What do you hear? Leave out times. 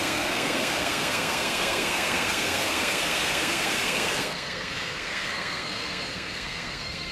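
AV-8B Harrier's Pegasus vectored-thrust jet engine in the hover.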